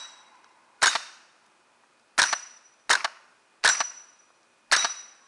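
Six .22LR shots from an AR-15 fitted with a CMMG Bravo 22LR drop-in bolt conversion, firing subsonic rounds at an uneven pace about a second apart as the magazine is run out. A small click comes near the end.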